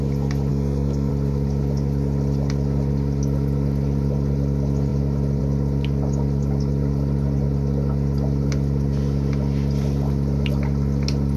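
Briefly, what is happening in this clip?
Aquarium pump running with a steady hum and a faint watery hiss, with a few faint ticks now and then.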